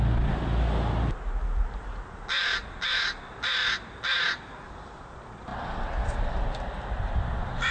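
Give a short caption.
A crow cawing.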